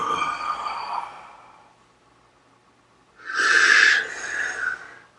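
A man's deep, audible breaths during a rib-cage breathing exercise, hands pressing on the lower ribs as the chest expands and compresses. One breath fades out over about two seconds; after a pause, a second breath starts about three seconds in and lasts about two seconds.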